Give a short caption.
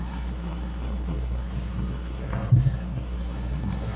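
Steady electrical mains hum.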